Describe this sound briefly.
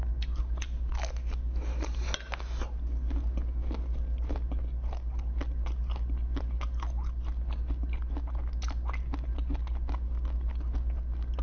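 Frozen basil-seed ice being bitten and chewed: many sharp, crisp crunches one after another, over a steady low hum.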